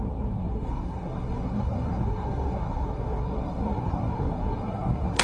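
A steady low rumble, with one sharp click near the end as a door is pushed open.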